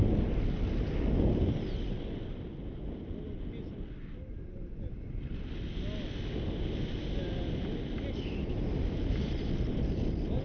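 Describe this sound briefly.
Wind buffeting the action camera's microphone in flight under a tandem paraglider.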